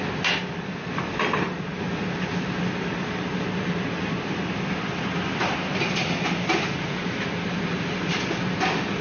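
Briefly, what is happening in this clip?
Steady roar of a gas-fired glass furnace and glory hole reheating glass on a rod. A handful of sharp clinks and knocks from metal tools and rods are scattered through it.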